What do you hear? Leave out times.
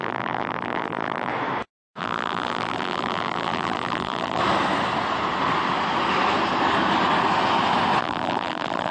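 Steady rushing background noise.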